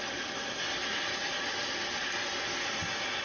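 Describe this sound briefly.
Small refillable gas pen torch hissing steadily, its flame heating a copper solder-ring elbow on the pipe joint.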